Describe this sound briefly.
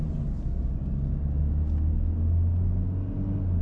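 Toyota Kijang Innova Reborn's 2GD-FTV 2.4-litre four-cylinder turbo-diesel engine and road noise, a steady low rumble.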